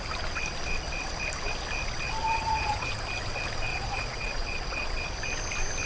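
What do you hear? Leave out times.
Night ambience of crickets chirping in a steady, even pulse over the wash of trickling water, with a higher insect trill coming and going in short bouts.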